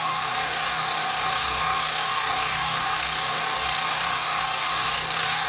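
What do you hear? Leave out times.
Small gasoline engine of a 25-ton log splitter running steadily, driving the hydraulic pump.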